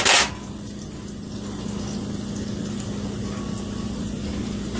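A fried apple turnover of biscuit dough cooking in oil in a stainless skillet, with a faint, steady sizzle; the oil has been taken off the heat so it is not too hot. A brief loud burst of noise comes at the very start.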